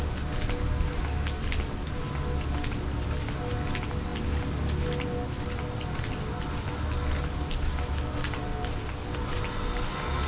amsterdam, keizersgracht, morning bells
walking in the morning time along the keizergracht channel in the direction of the church morning bells
international city scapes - social ambiences and topographic field recordings
Amsterdam, The Netherlands